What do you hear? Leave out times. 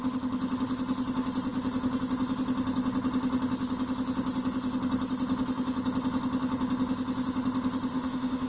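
A machine running steadily with a constant hum and an even hiss, the same all the way through, unaffected by the spray gun starting and stopping.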